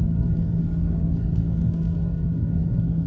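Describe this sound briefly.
Airbus A330's Rolls-Royce Trent 700 turbofans at takeoff thrust during the takeoff roll, heard inside the cabin as a loud, steady rumble with a steady low drone.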